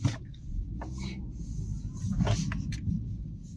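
Car engine and tyres running at low speed, a steady low rumble heard inside the cabin, with a few scattered knocks and clicks from the interior.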